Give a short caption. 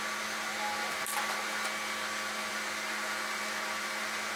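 Steady electrical hum and hiss, with about a dozen light, irregular clicks and ticks from hand saddle-stitching a leather strap with two needles and thread.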